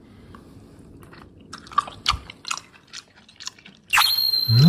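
Someone chewing a slice of raw scorpionfish sashimi, with a run of small wet mouth clicks. About four seconds in comes a sharp clink that rings on with a high steady tone. Over it is a hummed 'mm' that rises and then falls in pitch.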